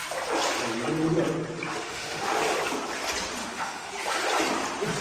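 Shallow water sloshing and splashing as people wade through it, a surge with each stride about once a second.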